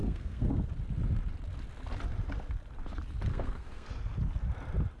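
Wind buffeting a helmet-mounted GoPro's microphone while riding a mountain bike down dirt singletrack, with gusty low rumble and short clicks and rattles from the bike and tyres on the trail.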